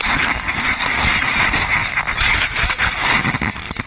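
Wind on a GoPro's microphone over the low rumble of a boat under way, with a sharp knock from the camera being handled just after the start.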